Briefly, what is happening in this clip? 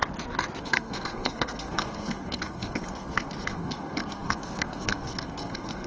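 Antique Willcox & Gibbs sewing machine running and stitching fabric.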